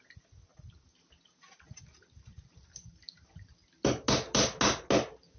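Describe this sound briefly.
A hammer driving a cable staple into wood.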